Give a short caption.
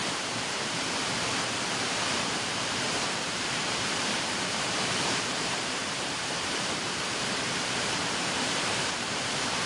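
Waterfall cascading down a steep, stepped rock face: a steady, even rush of falling water, heavy in hiss, dipping only slightly now and then.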